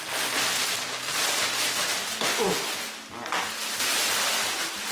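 Clear plastic wrapping crinkling and rustling loudly as it is pulled off a fabric carrying bag.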